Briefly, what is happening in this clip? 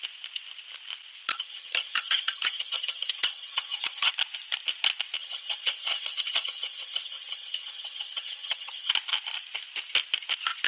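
Close-up crunching and cracking as a brittle, chalk-like stick is bitten off and chewed: many sharp, irregular cracks over a steady hiss.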